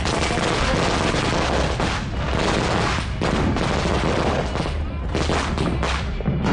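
Ground fountain firework spraying sparks, with a dense, rapid crackling and popping over a steady hiss and a few sharper cracks near the end.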